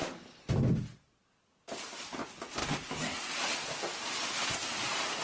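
Plastic packaging bag crinkling and rustling as it is pulled about inside a cardboard box, preceded about half a second in by a single thump and a brief dead silence.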